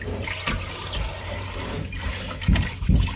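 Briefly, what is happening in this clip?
Pull-out spray faucet running water onto a glass tank in a stainless-steel sink, water splashing as a hand scrubs inside the tank, with occasional sharp knocks.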